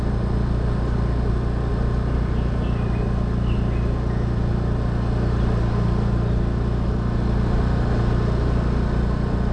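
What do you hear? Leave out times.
A road vehicle's engine running steadily while cruising, a constant low hum with tyre and road noise, and a few faint high chirps over it.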